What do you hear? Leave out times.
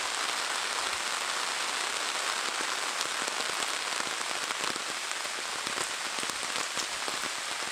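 Heavy rain falling steadily on trees, grass and a wet road: an even, unbroken hiss of rain.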